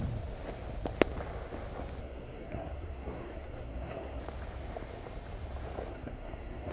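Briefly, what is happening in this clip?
Footsteps of a person walking across a grassy field, under a steady low rumble.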